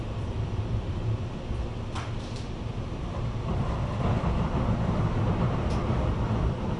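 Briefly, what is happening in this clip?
Light rail car running, heard from inside the passenger cabin: a steady low rumble with a few sharp clicks from the wheels on the track.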